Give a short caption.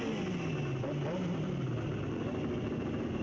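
Midget race car engine revving while the car stands still, its pitch climbing and dropping in repeated blips of the throttle.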